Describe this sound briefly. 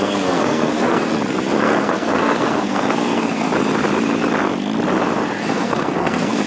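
Honda CBR600F4i sport bike's inline-four engine revving up and down, its pitch rising and falling with the throttle through wheelies and circles.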